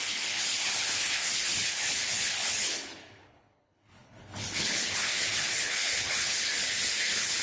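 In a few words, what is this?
hand sanding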